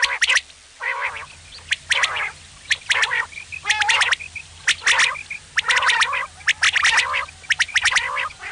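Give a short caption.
Common quail calling over and over, in quick groups of short, clipped notes.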